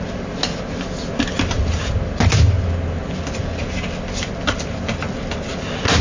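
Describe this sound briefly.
Glossy trading cards being handled and flipped through by hands in nitrile gloves: soft shuffling with a few scattered sharp clicks as the cards snap against each other.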